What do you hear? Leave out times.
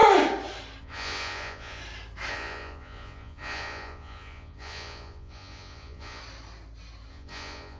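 A man breathing hard under strain during a set of dumbbell pull-overs.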